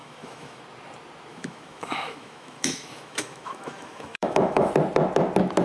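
A few faint clicks of tin snips cutting the rubber window trim, then, from about two-thirds of the way in, rapid light knocks, about four or five a second, of a trim mallet tapping the push-on finishing trim onto the cut edge of the aluminium hardtop panel.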